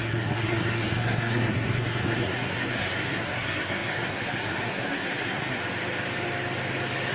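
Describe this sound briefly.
Metro-North GE P32AC-DM Genesis diesel locomotive pulling a passenger train into the station, its engine growing steadily louder as it approaches.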